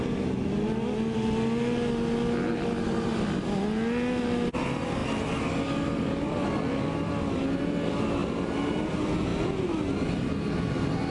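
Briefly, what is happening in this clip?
Motorcycle engines running during a group ride, the nearest engine's pitch rising and falling with the throttle.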